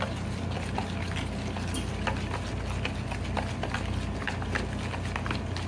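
Wooden spoon stirring thick mayonnaise dressing in a plastic bowl, with frequent irregular light clicks and taps of the spoon against the bowl, over a steady low hum.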